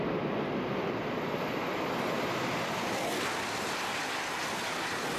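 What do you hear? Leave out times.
Tohoku Shinkansen high-speed train, an E6 set coupled to an E5 set, running out of a tunnel hood and past at speed.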